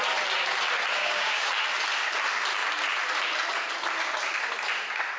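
Spectators clapping at the end of a table tennis rally, starting right after the last ball hits and fading out near the end.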